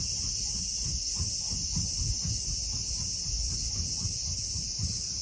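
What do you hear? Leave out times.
Steady, high-pitched chorus of insects, such as crickets.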